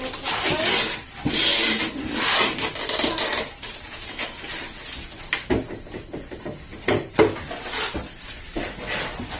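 Clear plastic door bins of a new Samsung refrigerator being handled and fitted onto the door: plastic rattling and rubbing, with a few sharp clicks and knocks about five and a half and seven seconds in.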